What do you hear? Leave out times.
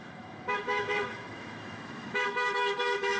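Vehicle horns honking.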